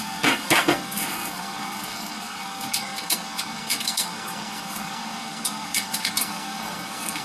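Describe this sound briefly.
Small metallic clicks of 9x21 pistol cartridges being handled at the bench.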